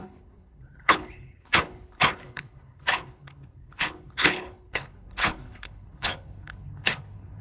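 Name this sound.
knocking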